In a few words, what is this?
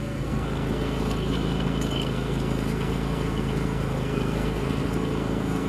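riding mower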